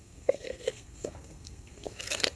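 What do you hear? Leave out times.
Blue Bay Shepherd biting and crunching through a whole raw fish, with scattered sharp crunches.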